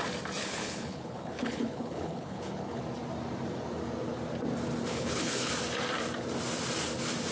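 Metalworking machinery running with a steady hum, broken by loud hissing surges near the start and again from about five seconds in, with a few sharp clicks between.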